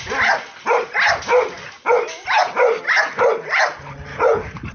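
A dog barking over and over, about two barks a second, every bark about as loud as the rest.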